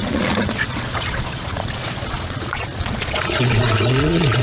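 Water trickling and pouring, with scattered small clicks and splashes; a low voice comes in over it in the last second or so.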